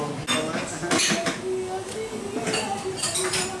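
Dishes, glasses and cutlery clinking and clattering in a bar kitchen, a few sharp clinks in short clusters, with people talking in the background.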